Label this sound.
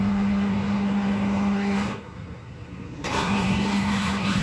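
tyre changer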